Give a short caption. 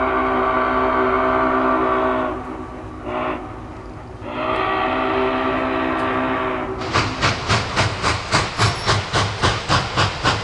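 Steam locomotive: its whistle blows a long blast of several notes at once, a short toot.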